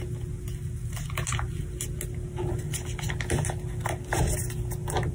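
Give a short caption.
Origami paper being folded and creased by hand: faint, irregular crinkles and small taps, over a low steady hum.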